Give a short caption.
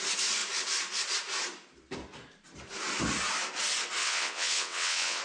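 Hand sanding of wooden wall panelling with sandpaper: fast back-and-forth rubbing strokes in long runs broken by short pauses, with an occasional knock.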